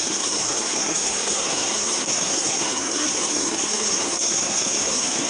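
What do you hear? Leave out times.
Small freestone trout stream rushing over rocks close by: a steady rush of running water.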